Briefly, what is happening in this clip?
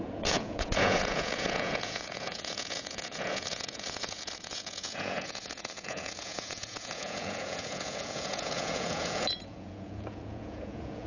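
Stick (MMA) welding arc from a Dedra DESI200 inverter welder, 3.25 mm electrode at 200 A on 3 mm steel angle.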